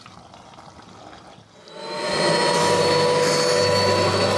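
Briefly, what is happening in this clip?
Water poured from a tank into a Britex carpet and upholstery vacuum cleaner.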